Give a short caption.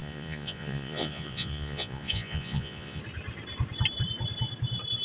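Socket ratchet clicking as bolts are turned on a tractor's brake assembly, with scattered metal knocks and scrapes.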